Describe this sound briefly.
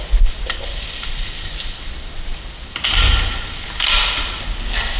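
Scattered rustles, clicks and thumps of a person moving about and going out through a door, picked up by a helmet-mounted GoPro, with low bumps on its microphone.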